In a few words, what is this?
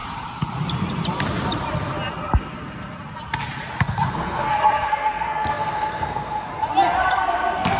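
volleyball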